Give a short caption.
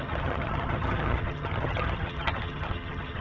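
Massey Ferguson 135's 2.5-litre three-cylinder diesel engine running steadily under load as the tractor pulls a two-furrow mounted plough through the soil, heard close and loud.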